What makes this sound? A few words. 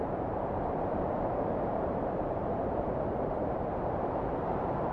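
wind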